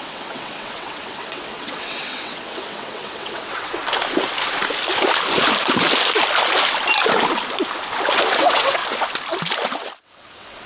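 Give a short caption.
Shallow stream running over rocks.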